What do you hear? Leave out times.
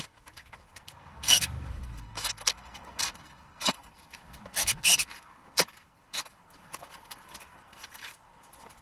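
Scattered knocks and clatter of wooden boards and tools being handled while the cart is assembled.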